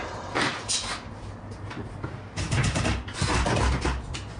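Bed-frame boards and panels being handled and set in place: a sharp knock about half a second in, another just after, then a run of knocks, scrapes and dull thuds in the second half.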